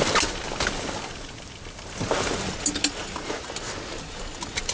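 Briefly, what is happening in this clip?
Water splashing and dripping in an ice-fishing hole as small yellow perch are handled and caught.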